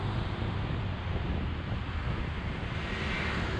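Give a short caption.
Road traffic: a steady low rumble of vehicles.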